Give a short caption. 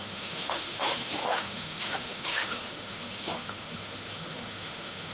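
Chopped ridge gourd, tomato and onion sizzling in hot oil in a kadai while a spatula stirs them, scraping against the pan in short, irregular strokes.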